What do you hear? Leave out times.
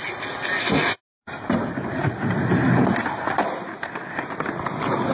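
Skateboard wheels rolling on concrete, with sharp clacks of the board landing and striking the ground.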